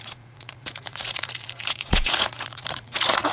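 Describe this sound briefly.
Foil wrapper of a Topps Chrome baseball card pack being torn open and crinkled by hand.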